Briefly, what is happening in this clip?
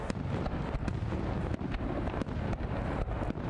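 Aerial fireworks shells bursting in a display, a string of sharp bangs and crackles in quick succession over a heavy rumble of wind on the microphone.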